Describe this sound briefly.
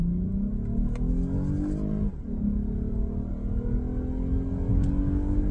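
Lexus GS350's 3.5-litre V6 accelerating hard through an aftermarket axle-back exhaust, heard from inside the cabin.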